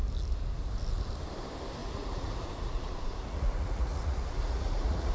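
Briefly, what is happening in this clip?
Wind buffeting the microphone in a steady low rumble over the wash of breaking surf.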